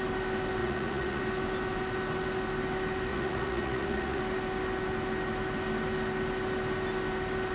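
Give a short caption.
Steady hum of a powered-up Citizen M16 CNC Swiss-type lathe standing idle, a constant drone holding a few fixed tones over a even hiss with no change in level.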